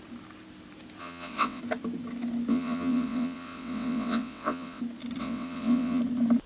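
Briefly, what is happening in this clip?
A cloth rag rubbing and buffing the steel blade of a handmade cleaver, with a few light clicks as the knife knocks against the bench, over a low steady hum.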